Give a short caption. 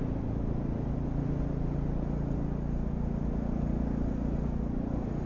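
Bajaj Pulsar N250's single-cylinder engine running steadily at a cruising pace, with wind rushing over the helmet microphone.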